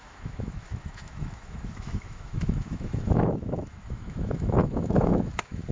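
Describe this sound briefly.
Open fire burning in an earth pit, heard under heavy gusts of wind rumbling on the microphone, with a few sharp cracks from the fire.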